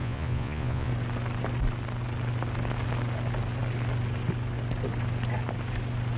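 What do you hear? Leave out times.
Worn 1930s optical film soundtrack with no dialogue: a steady low hum and crackling hiss.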